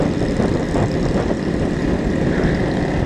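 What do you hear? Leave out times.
KTM supermoto's single-cylinder engine running steadily at road speed, mixed with heavy wind rush on the helmet camera.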